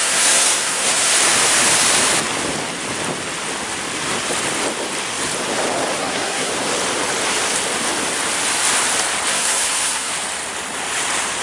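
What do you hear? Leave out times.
Wind buffeting the microphone over the rush of water past a small boat under way: a steady, noisy hiss with no clear engine note.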